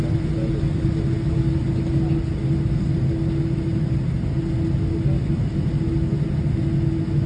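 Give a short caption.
Airliner cabin noise with the engines running as the aircraft taxis: a steady low rumble with a constant hum.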